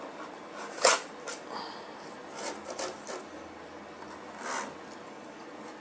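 A cat moving about inside a cardboard box: several short, dry scrapes and rustles of the cardboard, the sharpest about half a second in.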